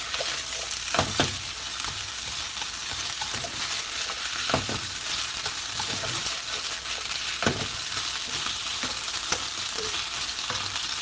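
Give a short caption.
Beef, bamboo shoots and garlic sprouts sizzling in a hot non-stick frying pan while being stir-fried with wooden chopsticks, which knock against the pan now and then.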